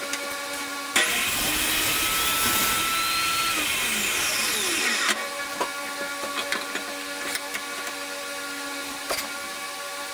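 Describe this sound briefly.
A table saw runs with a steady motor hum.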